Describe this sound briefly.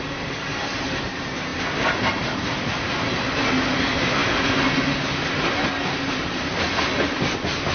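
Hopper cars of a long CSX coal train rolling past close by.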